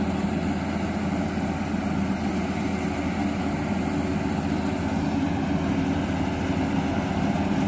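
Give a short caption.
Fieldking combine harvester running steadily as it cuts standing rice, a loud, even engine drone.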